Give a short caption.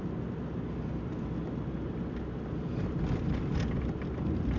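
Car driving along a narrow patched asphalt road, heard from inside the car: a steady engine hum with tyre and road noise and scattered small knocks.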